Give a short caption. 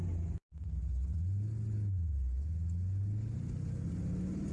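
A 1972 Corvette C3's LT-1 V8 runs steadily while driving, heard from inside the car.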